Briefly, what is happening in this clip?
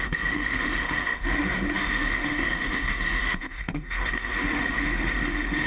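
Snow shovel blade scraping and pushing snow across wooden deck boards, a steady grinding scrape with scattered knocks as the blade catches on the boards.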